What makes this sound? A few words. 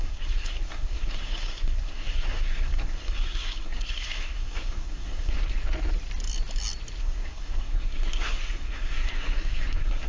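water splashing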